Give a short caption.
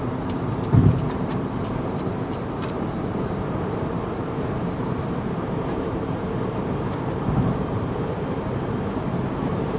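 Inside a Renault Zoe electric car at highway speed.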